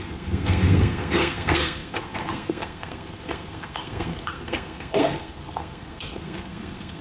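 Close-up chewing of a mouthful of broccoli and potato stoemp, with soft wet mouth sounds. A few sharp clicks of a fork and knife against a plate follow, the loudest about four and a half seconds in.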